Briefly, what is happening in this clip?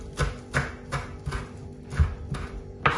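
Kitchen knife chopping fresh parsley on a wooden cutting board.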